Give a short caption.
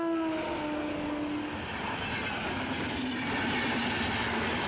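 Horn of a WAG-7 electric locomotive hauling an express train.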